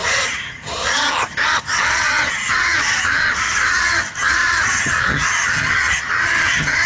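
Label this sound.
crow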